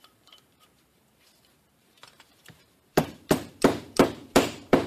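A run of six sharp metal-on-metal knocks in quick succession, about three a second, each ringing briefly, starting a little past halfway after a few faint clicks of parts being handled.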